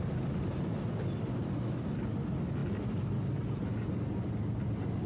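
Yamaha MT25's 250 cc parallel-twin engine running steadily while riding, mixed with wind and road noise on the on-board microphone.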